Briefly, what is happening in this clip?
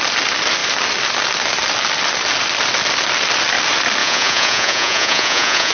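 Steady rain falling, an even hiss with small scattered drop ticks.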